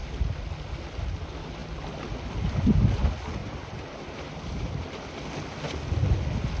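Wind buffeting a handheld phone's microphone in uneven low gusts, strongest about two and a half seconds in, over a faint steady hiss.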